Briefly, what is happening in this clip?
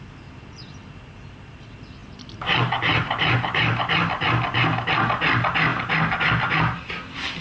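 Hand tools rasping and shaving wood in a violin maker's workshop.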